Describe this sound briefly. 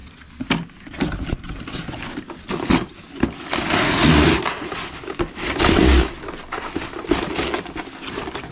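A baby toy's box and wrapping being opened and handled: irregular crinkling and rustling, with sharp knocks here and there.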